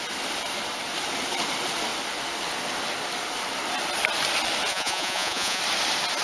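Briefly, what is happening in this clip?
Sea water rushing steadily over the shore and reef flat as the tsunami surge moves the lagoon.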